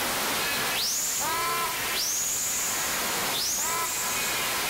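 Loud, steady hiss and static from a faulty recording, with a rising whistle-like sweep that repeats four times, about every second and a half.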